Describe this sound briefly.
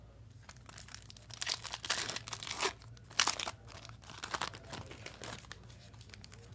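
Trading-card pack wrappers being ripped open and crinkled by hand.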